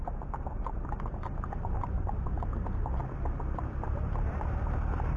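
Horses' hooves clip-clopping at a walk on a tarmac road, a steady run of sharp knocks. A low rumble builds near the end.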